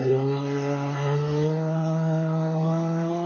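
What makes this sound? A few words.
model aircraft motor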